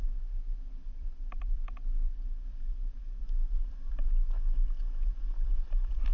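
Wind buffeting the camera microphone as an Oset electric dirt bike rides over bare rock, a deep rumble with a faint low hum beneath. Sharp clicks and rattles from the bike come a few times about one and a half seconds in, then more often from about four seconds on.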